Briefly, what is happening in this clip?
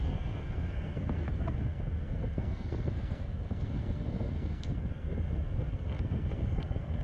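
Wind buffeting the microphone of a pole-mounted camera in flight under a tandem paraglider: a loud, steady, low rumble of rushing air.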